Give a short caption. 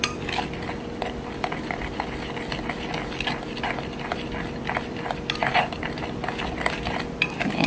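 A utensil stirring dry powder in a glass measuring cup.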